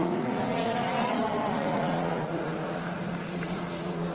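Hill-climb race car's engine revving hard up the climb, its pitch rising and dropping with gear changes and easing slightly toward the end.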